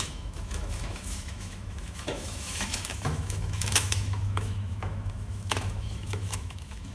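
Aluminium foil flexible duct crinkling and the plastic outlet collar of a range hood clicking as the duct is pushed and fitted over it: a string of irregular clicks and crackles, the sharpest about three and a half seconds in.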